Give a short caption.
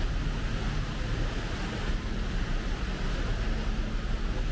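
Heavy rain pouring steadily, mixed with the continuous rumble of rush-hour road traffic.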